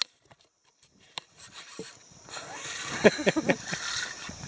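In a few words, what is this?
laughter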